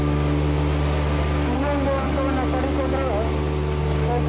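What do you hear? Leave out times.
Diesel tractor engines running loud and steady with a strong low hum, as two tractors coupled back to back pull against each other in a tochan tug-of-war. A crowd's voices shout over them.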